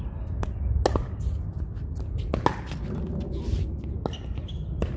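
Pickleball paddles striking a hard plastic ball: several sharp, hollow pocks at irregular intervals, under a steady low rumble.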